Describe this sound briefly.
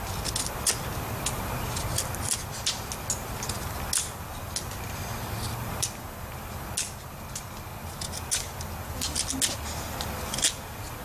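Knife blade whittling a wooden stick: sharp, irregular clicks and short scrapes as each cut bites and a shaving comes off, over a steady low rumble in the background.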